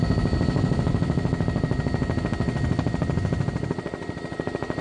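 Helicopter in flight heard on board: the rotor blades chop in a fast, even thudding beat over a steady high whine. The chopping eases briefly about four seconds in.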